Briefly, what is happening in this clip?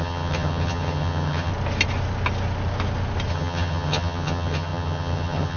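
Eggs and chorizo sizzling in a skillet while a utensil scrapes and taps against the pan in scattered clicks, over the steady low hum of the semi truck's engine.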